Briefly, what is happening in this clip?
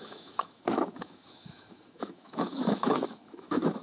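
Empty plastic drink bottles rustling and knocking against each other and against a hard plastic tub as a Belgian Malinois puppy pushes her head through them, searching.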